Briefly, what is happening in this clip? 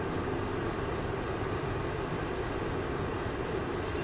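Steady rumbling roar of a freight train hauled by an EF65 electric locomotive.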